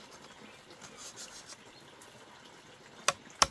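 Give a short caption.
Bamboo being chopped with a knife.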